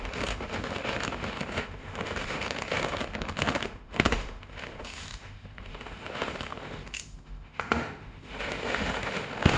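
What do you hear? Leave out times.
Plastic courier mailer bag crinkling and tearing as it is handled and pulled open by hand.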